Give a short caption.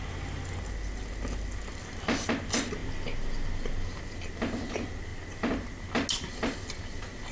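A person chewing crispy fried chicken close to the microphone: irregular crunches and wet mouth sounds, about eight in all, over a low steady hum.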